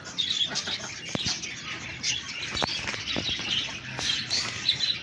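Many small birds chirping continuously in a dense, overlapping chatter, with a few short sharp clicks or knocks among them.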